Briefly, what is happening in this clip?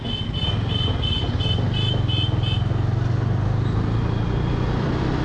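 KTM 250 Duke's single-cylinder engine running as the motorcycle rides along a wet road, with tyre and wind noise.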